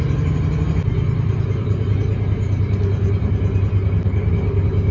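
Argo Conquest eight-wheel amphibious ATV with a Honda 690 V-twin engine running steadily at low speed as the machine drives slowly forward.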